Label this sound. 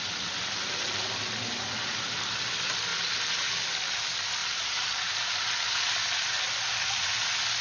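frying oil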